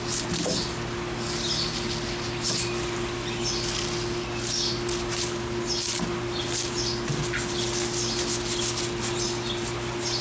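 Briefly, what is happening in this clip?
Outdoor ambience of small birds chirping again and again over a steady low hum.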